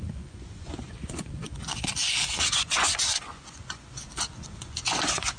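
Paper pages of an old desk diary being flicked through: dry rustling and flapping of sheets in quick strokes, a run starting about a second in and another near the end.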